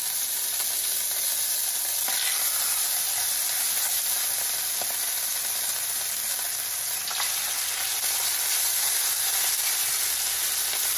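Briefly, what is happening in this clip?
Raw pork chops sizzling and frying in hot cooking oil in a nonstick frying pan.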